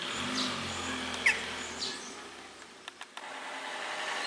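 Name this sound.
bird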